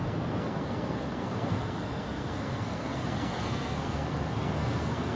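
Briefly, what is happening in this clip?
Steady outdoor background noise with a low rumble throughout and no distinct events.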